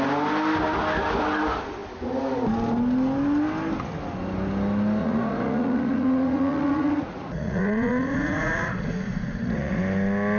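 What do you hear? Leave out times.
BMW E30 327i's 2.7-litre straight-six, breathing through an HL Motorsport cat-back exhaust, revving up again and again as it accelerates through the gears. The pitch climbs steeply and falls back at each shift, and now and then the car drives past.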